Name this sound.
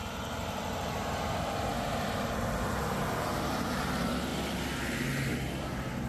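car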